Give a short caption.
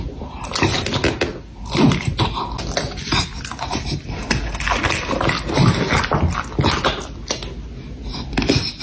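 A dog chewing a piece of raw meat.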